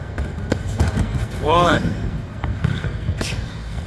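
Dull thuds of punches landing, several in quick succession within the first second and a half and another near the end, with a man crying out in pain between them.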